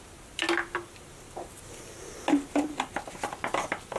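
Sharp plastic clicks and taps from hands handling a small chainsaw's plastic fuel tank and its cap: a few clicks about half a second in, then a quick run of clicks and knocks through the second half.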